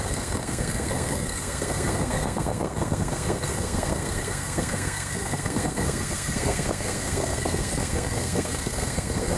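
Komatsu hydraulic excavator's diesel engine running steadily under load as its bucket pushes the stern of a beached boat across the sand.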